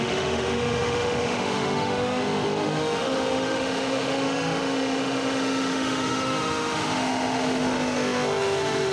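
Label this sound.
truck engine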